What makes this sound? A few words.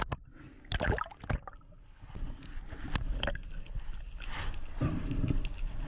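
water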